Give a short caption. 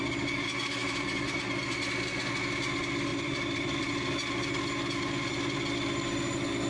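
Band saw running and cutting through a section of old, dry log fed along the fence, a steady machine whine with rasping sawing noise.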